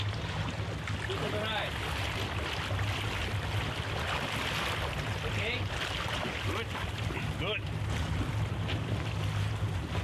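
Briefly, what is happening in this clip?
Fishing boat's engine running steadily under way, a constant low drone, with water rushing past the hull and wind buffeting the microphone.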